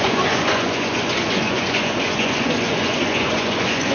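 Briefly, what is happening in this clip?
Rain simulation made by a large chorus with their hands: dozens of people rubbing and tapping their hands at once, a steady dense hiss with fine pattering, like rain.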